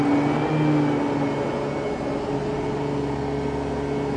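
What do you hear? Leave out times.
2000 Kenmore Progressive canister vacuum with its Panasonic-built motor running at full power, its power nozzle worked back and forth over carpet. A steady whine and rush of air with several tones that waver slightly in pitch.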